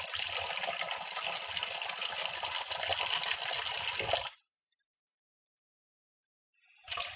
Sound effects > Objects / House appliances
tap-water-running
Continuous flow of water from a faucet. Recorded with Zoom H6 and SGH-6 Shotgun mic capsule.